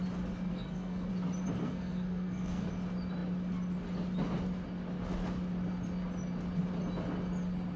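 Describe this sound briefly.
Electric commuter train running, heard from inside the carriage.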